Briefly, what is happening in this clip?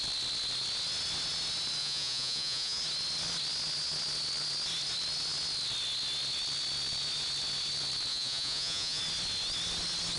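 U818A-1 quadcopter's electric motors and propellers whining loudly as heard from its own onboard camera. The high-pitched whine rises and falls repeatedly as the throttle changes during flight.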